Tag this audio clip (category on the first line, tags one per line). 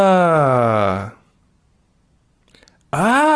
Speech > Solo speech
ahh
audience
crowd
oh
ooh